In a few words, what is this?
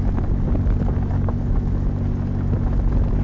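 trike engine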